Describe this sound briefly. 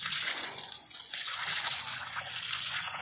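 Water from a garden hose splashing and gurgling into a muddy puddle around a shrub, a steady, wavering patter.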